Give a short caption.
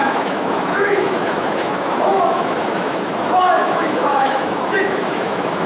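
A coxswain's voice calling out continuously to a rower during a 2K test, over the steady whir of an air-resistance rowing machine's flywheel.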